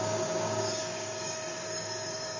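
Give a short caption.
Table saw running with its blade cutting a short block of wood, a steady motor hum under a loud cutting hiss.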